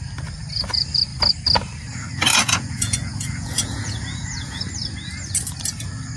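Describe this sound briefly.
Steady insect chirping with repeated pulsed chirps and bird calls.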